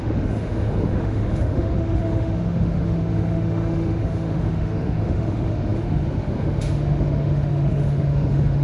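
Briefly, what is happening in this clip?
Scania K230UB city bus's diesel engine idling steadily, heard from inside the passenger cabin as a low, even hum.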